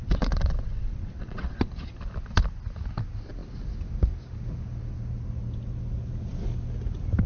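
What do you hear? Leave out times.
Engine and tyre rumble of a vehicle driving slowly, heard from inside the cabin, with scattered clicks and knocks.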